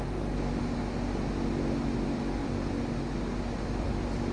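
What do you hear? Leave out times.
Flathead Briggs & Stratton 5 hp single-cylinder engine running steadily with a constant drone.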